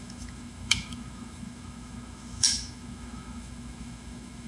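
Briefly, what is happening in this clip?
Emerson Rangemaster Sheepdog flipper knife being flipped open on its ball-bearing pivot and closed by hand, the blade snapping into place.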